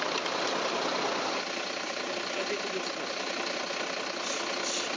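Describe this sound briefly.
Steady drone of idling fire-engine diesel engines, with voices in the background.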